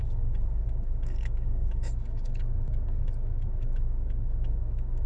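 Steady low rumble of a car's idling engine heard from inside the cabin, with scattered small clicks and crinkles of plastic rice-pudding cups and lids being handled and eaten from.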